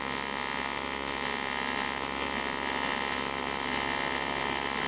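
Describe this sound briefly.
AC TIG welding arc on aluminium at 60 Hz with a balled pure (green) tungsten, no pulse.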